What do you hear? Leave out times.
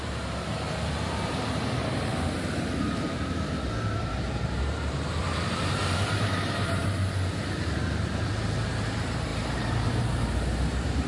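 Diesel engines of large farm tractors running as the tractors drive past one after another, a steady low rumble.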